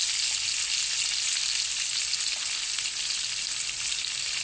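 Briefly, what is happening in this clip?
A whole fish (cá kẽm) sizzling as it fries in shallow oil in a nonstick pan.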